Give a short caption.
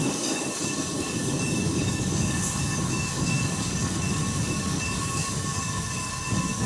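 Steam locomotive working a passenger train, its exhaust chuffing over a dense rumble and growing louder as it approaches.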